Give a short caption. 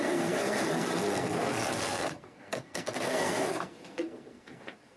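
Tri-ang OO-gauge model train running on the track, its electric motor whirring and its wheels rattling over the rails, rising and falling in pitch with speed.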